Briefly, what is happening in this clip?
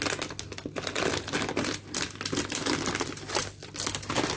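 Plastic snack bag of cracker sticks crinkling and crackling steadily as it is handled and pulled open.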